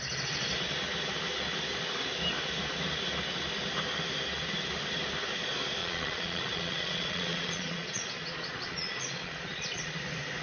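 Russell Hobbs electric hand mixer running steadily, its twin beaters whipping a thick cream mixture in a glass bowl.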